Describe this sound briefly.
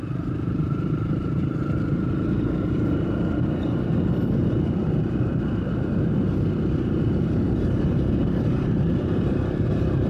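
Motor vehicle driving along a road, recorded on board: a steady engine hum over road and wind noise.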